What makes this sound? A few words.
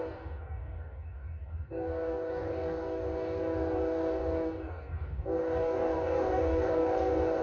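train horn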